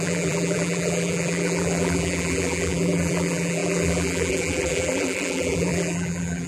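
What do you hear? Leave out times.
A palm-oil truck's diesel engine runs steadily at a held, raised speed.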